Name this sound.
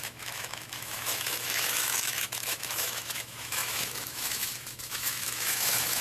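paper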